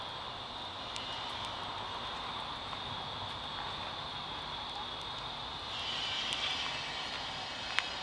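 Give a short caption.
Wood fire burning in a rocket stove under a teapot.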